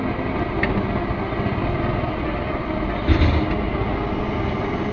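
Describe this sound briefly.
Steady low engine rumble, like an idling vehicle.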